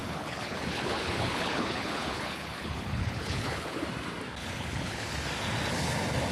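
Small waves breaking and washing up a sandy shore, with wind buffeting the microphone in uneven gusts.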